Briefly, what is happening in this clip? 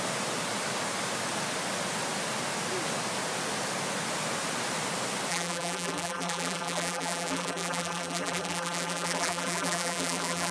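River water pouring steadily over a stepped weir: an even, unbroken rush of white water.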